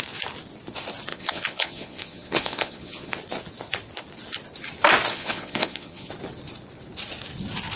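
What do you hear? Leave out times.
Tent fabric rustling and crinkling as it is shaken out and spread over snowy ground, with irregular sharp crackles.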